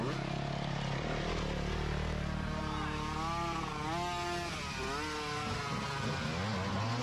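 Small two-stroke mini dirt bike engines revving under load on a steep, muddy climb. One engine's pitch rises and falls several times in the middle, as the throttle is blipped up and down.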